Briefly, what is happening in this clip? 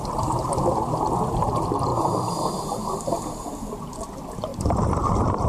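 Scuba regulator breathing underwater, heard through a camera housing.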